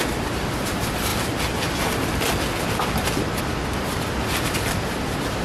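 Near-quiet room with faint rustling and a few light ticks from hands handling a plastic fashion doll and its small cloth jacket.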